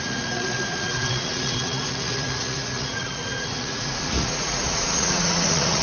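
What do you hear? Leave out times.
Race truck's turbo-diesel engine heard from inside the cab at racing speed: its pitch climbs and steps down through gear changes.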